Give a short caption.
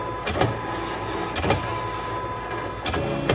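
Silhouette Cameo cutting machine working as a pen plotter: its motors run with a steady whine while the carriage draws lines.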